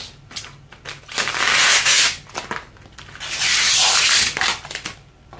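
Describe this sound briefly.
A thin protective plastic film is peeled off the surface of an LED light pad and handled.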